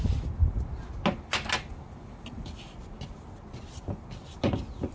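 A hand rubs flour across a wooden chopping board, then a small glass bowl and a wooden bowl are handled. There are three sharp knocks about a second in and another about four and a half seconds in.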